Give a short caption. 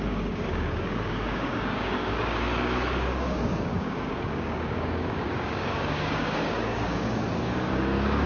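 A line of cars driving over a railway level crossing one after another, their engine and tyre noise swelling and fading as each passes, several in all.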